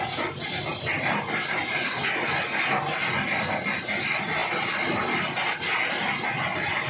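Steady, loud hissing background noise of an industrial site, with no distinct strokes or tones.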